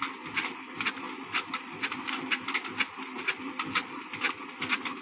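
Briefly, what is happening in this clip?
22 HP Ruston Hornsby single-cylinder diesel engine running steadily with a regular rhythmic beat, under load driving a belt-driven tube-well pump.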